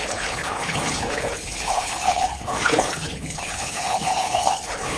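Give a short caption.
Kitchen tap running into a sink, with water splashing and a few short knocks.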